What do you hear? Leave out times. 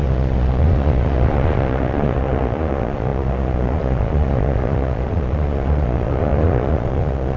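Steady low roar and rumble of an erupting Icelandic volcano's vent, even throughout with no separate blasts.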